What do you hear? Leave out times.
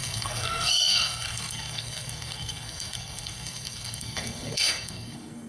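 Eggplant slices sizzling in a hot pan while a steel spatula scrapes them up.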